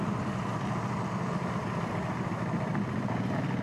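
Motorcycle engine running steadily, with an even low pulsing and no rise or fall in revs.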